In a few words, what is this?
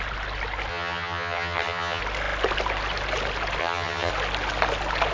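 stream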